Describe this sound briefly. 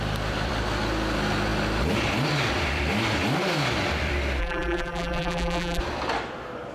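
A 2000 Honda CBR1100XX Blackbird's inline-four engine starts up and idles steadily.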